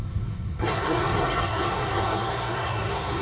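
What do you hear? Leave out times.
CSX freight locomotive's air horn sounding two long blasts.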